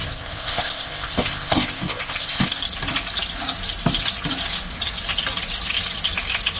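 Salmon fillet sizzling in butter with sliced garlic in a nonstick frying pan. A few short clicks and scrapes come from a plastic spatula as the fillet is turned.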